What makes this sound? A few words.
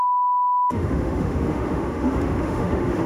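bleep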